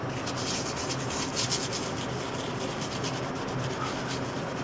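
Quick hand rubbing strokes on the 1939 Ford transmission during reassembly, a run of short scratchy swishes that are busiest between about one and two seconds in, over a steady low hum.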